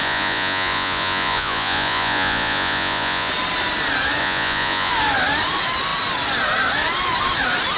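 Cinewhoop FPV drone's motors and ducted propellers whining loudly, heard up close from the drone's own camera, the pitch wavering up and down with the throttle, most in the last few seconds.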